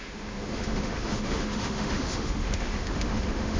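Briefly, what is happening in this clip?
Mountain bike clattering over a rock garden: rapid knocks and rattles from the tyres, suspension and chain.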